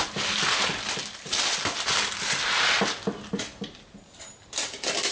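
Larger-bubble wrap crinkling and rustling as it is folded around an instrument case and pressed down by hand. It dies down about four seconds in, then comes one more burst of crinkling.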